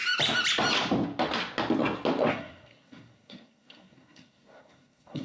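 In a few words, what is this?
squeaky toy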